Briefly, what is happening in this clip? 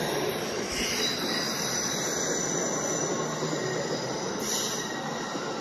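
Motorised LEGO passenger train running past on plastic track: a steady whir from its motor and rolling wheels, with a faint high whine over it.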